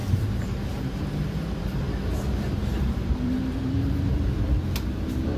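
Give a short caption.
TTC streetcar running: a steady electrical hum over low rumble.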